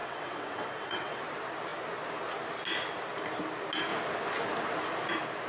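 Wooden rolling pin rolling out dough on a board. Over a faint steady hiss there are four sharp clicks, the two in the middle the loudest.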